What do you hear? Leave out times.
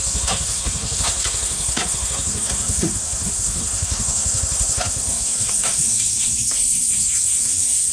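Honda Super Cub C125's single-cylinder engine and exhaust on the move.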